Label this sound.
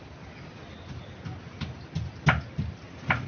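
tapping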